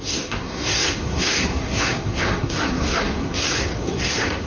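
Alpha Outlaw Evolution double-edge safety razor scraping stubble off the neck in short strokes, about two a second.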